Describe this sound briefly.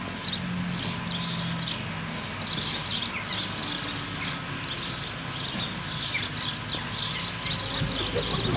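Outdoor ambience of small birds chirping over a low steady hum.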